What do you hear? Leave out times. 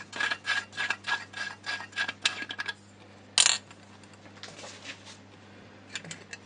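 Small metal parts of an antique hurricane lantern clicking and tapping as they are handled.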